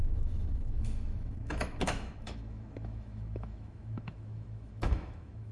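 A door clicking and knocking: a cluster of sharp latch-like clicks about two seconds in, and a single louder knock about five seconds in, over a low steady hum.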